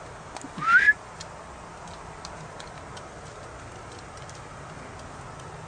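A person whistles once, a short rising whistle about half a second in, to make a walking deer stop and stand.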